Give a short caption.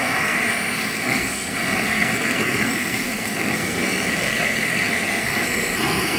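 Small gas turbine engine of a radio-controlled model helicopter running with a steady jet whine and rushing hiss, pitch gliding up and down as the helicopter flies about.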